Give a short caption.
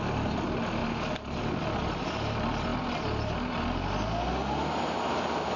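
New Holland L225 skid steer loader's diesel engine running hard under load as it pulls a tree stump.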